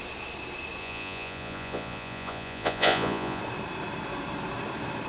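A pan of tteokbokki is set onto a portable tabletop gas burner: a couple of sharp metallic clicks about two and a half seconds in, followed by a short rush and a steady hiss, over a constant hum with a high whine. Another single click comes near the end.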